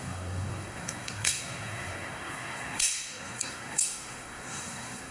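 Sharp metallic clicks from a handmade traditional Abruzzese folding knife, its blade snapping against the tensioned back spring as it is worked: four clicks, the loudest about halfway through.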